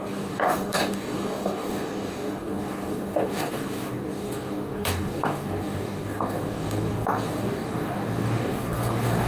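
Butcher's knife cutting lean meat into chunks on a wooden chopping board: about eight sharp, irregularly spaced taps of the blade striking the board. A low steady hum comes in about halfway and grows louder near the end.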